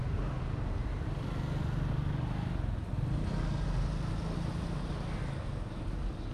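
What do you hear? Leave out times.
Street traffic heard from a moving bicycle.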